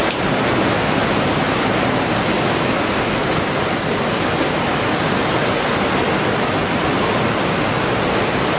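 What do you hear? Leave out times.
Loud, steady rushing noise of a fish-processing line: conveyor belts and machinery running.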